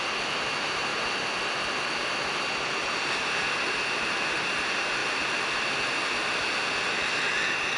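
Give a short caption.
Hot air rework station blowing steadily, a constant hiss with a high whine, heating the board to reflow leaded solder under a replacement charge-controller chip.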